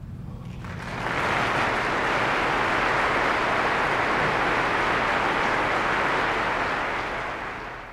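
Audience applauding. The applause swells up about half a second in, holds steady, and dies away near the end.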